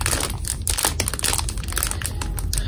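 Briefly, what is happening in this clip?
Clear plastic sleeve around a set of large printed cards crinkling as it is handled and opened, a dense run of irregular sharp crackles.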